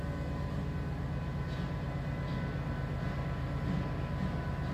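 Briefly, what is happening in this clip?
FS D445 diesel locomotive approaching and passing close.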